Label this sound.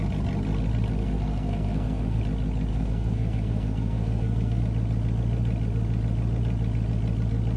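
car engine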